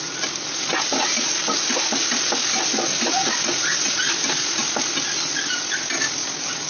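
Chopped onion, tomato and green chilli sizzling in hot oil in a pan. From about half a second in, they are stirred, with many short scrapes and clicks of the utensil against the pan over the steady hiss.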